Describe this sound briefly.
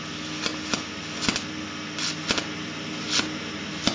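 Wire-feed (MIG) welder arc crackling and spitting with frequent sharp pops while welding a bolt head to steel, its wire feed turned up a little.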